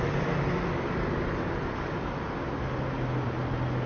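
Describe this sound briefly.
Road traffic.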